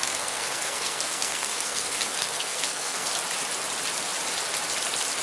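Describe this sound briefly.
Steady rain: a dense, even hiss of falling rain with many fine drop ticks, unchanging throughout.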